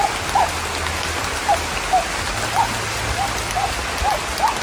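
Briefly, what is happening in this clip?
Tropical forest ambience: a steady even hiss.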